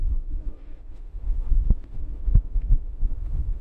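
Strong wind buffeting the microphone: a loud, gusting low rumble, with a faint voice under it in the first second.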